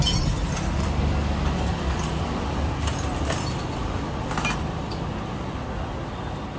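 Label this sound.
clinking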